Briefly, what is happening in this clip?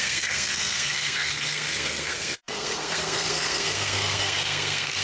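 TOMY Steam Along Thomas toy locomotive running on plastic track: its small electric motor whirring and the wheels rattling along the track, over a steady steam hiss.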